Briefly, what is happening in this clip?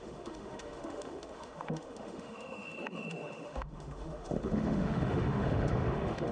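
Scuba regulator breathing underwater.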